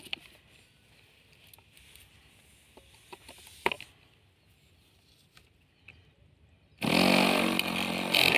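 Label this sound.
electric starter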